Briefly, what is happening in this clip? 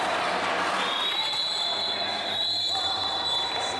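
Futsal match sounds in an echoing indoor court: the ball being kicked and bouncing on the hard floor, with players shouting.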